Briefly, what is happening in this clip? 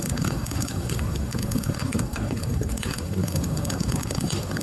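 A low steady rumble with scattered faint clicks.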